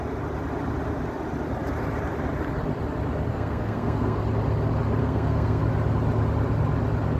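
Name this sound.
motorhome engine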